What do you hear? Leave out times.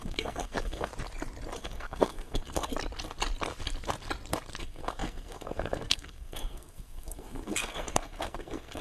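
A person chewing and crunching mouthfuls of large pleated dumplings dipped in chili sauce, a steady run of crunchy bites and chews with a couple of short pauses.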